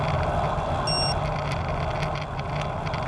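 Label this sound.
wind noise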